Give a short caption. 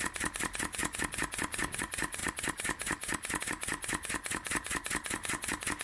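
3D-printed V-twin compressed-air engine running, its quick exhaust valves cracking as each cylinder vents: a rapid, even string of sharp pops.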